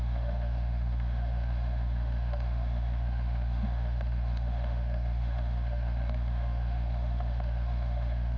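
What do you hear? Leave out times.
Steady, unchanging machine hum, like a small motor running continuously, with a deep drone and a higher buzzing band above it.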